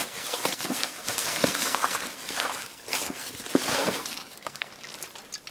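A small soft six-pack cooler being pushed down into a larger cooler bag and then pulled back out: fabric rustling and scraping with irregular soft knocks, and one sharp tap about three and a half seconds in.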